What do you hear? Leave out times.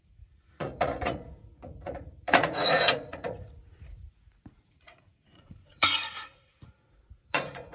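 Irregular metal clanks, knocks and scrapes as a steel Unistrut channel is set on a sawmill's steel track and a cant hook is levered against it to push a log toward the stops; some clanks ring briefly.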